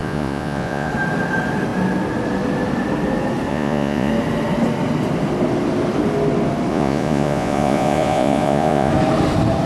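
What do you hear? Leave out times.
Electric commuter train pulling out of a station, its motor whine rising in pitch as it speeds up.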